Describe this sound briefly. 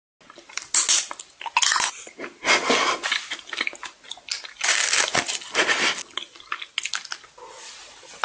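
Biting and chewing of raw honeycomb.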